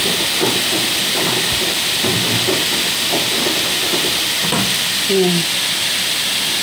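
Broccoli and green bell pepper sizzling gently in a frying pan over a low flame: a steady hiss, with a single sharp click about five seconds in.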